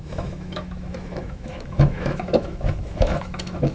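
Insulated copper wires being handled and pushed into a steel electrical box, with irregular small clicks and taps of wire against metal, starting about two seconds in, over a faint steady hum.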